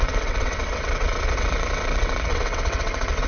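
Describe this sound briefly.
Rotax two-stroke kart engine heard from the driver's seat.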